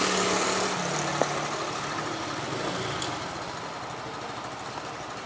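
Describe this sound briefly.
Diesel engine of construction machinery running with a dense mechanical clatter.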